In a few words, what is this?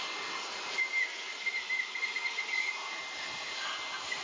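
air blower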